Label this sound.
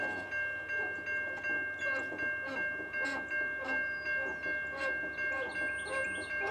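train horn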